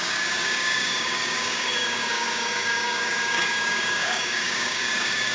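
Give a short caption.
Electric meat grinder running steadily as goose meat is fed through it: a constant motor whine made of several steady tones.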